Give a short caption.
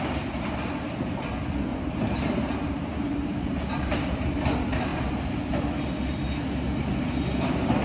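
Caterpillar tracked hydraulic excavator's diesel engine running steadily under load while digging, with frequent clanks and scrapes from the bucket and steel tracks in the dirt.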